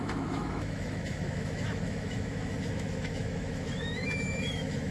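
Diesel engine of a JCB 3DX backhoe loader running steadily under work, a low continuous rumble. A few brief high chirps sound about four seconds in.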